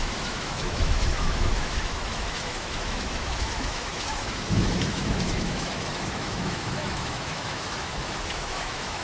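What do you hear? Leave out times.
Steady rain falling throughout.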